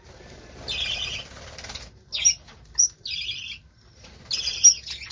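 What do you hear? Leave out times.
A flock of caged budgerigars chattering with many short, scratchy chirps in quick succession, with wings fluttering among them.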